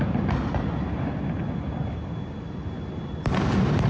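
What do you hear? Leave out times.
Aerial firework shells bursting: about five heavy booms, each trailing off into a long rumble, with a few lighter cracks between them.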